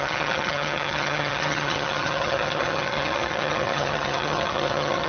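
South Bend Heavy 10 (10L) lathe running under power: a steady hum from its two-speed motor, belts and gear train turning smoothly, with a few even held tones.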